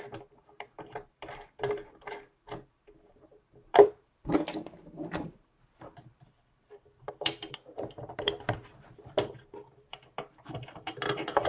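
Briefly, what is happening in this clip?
Small hardware being fitted by hand onto bolts through a wooden board: scattered metal clicks, taps and scrapes of flat washers and nylon lock nuts.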